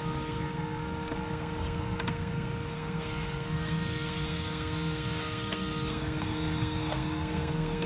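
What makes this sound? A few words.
machine hum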